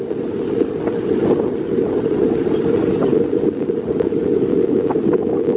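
Strong wind buffeting the microphone in a steady, heavy rumble, with ocean surf washing over shoreline rocks underneath.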